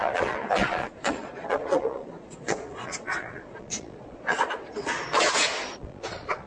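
A run of irregular sharp clicks and short scrapes, like plastic parts being handled and snapped into place on a model RC car, thickest in the first two seconds. A longer rushing noise comes about five and a half seconds in.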